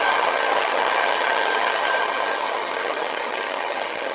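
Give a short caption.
Kintetsu electric train running past.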